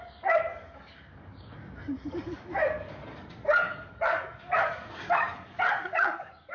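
A dog barking: a couple of barks at the start, then a quick run of barks about two a second from about two and a half seconds in.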